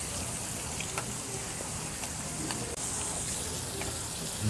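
Beef intestines (gopchang) sizzling steadily on a tabletop grill pan, with a few light clicks of metal tongs and scissors as the pieces are cut and turned.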